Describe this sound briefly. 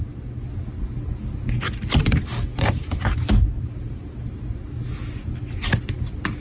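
Trading cards being handled and flipped through: faint sliding of card against card with a scatter of sharp little clicks and taps.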